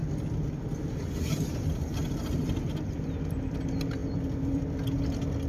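Steady engine and road noise of a moving vehicle heard from inside the cabin, with a constant low hum.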